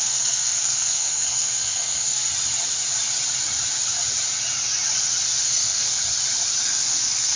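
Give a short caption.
Tiered stone fountain's water jets falling and splashing into its basins: a steady, even rush of water.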